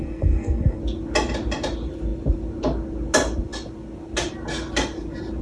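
A child eating crunchy French Toast Crunch cereal from a bowl with a spoon: irregular light clicks and crunches, some in quick clusters, over a faint steady hum.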